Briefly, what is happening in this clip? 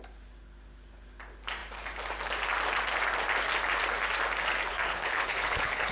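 Audience applauding in a hall.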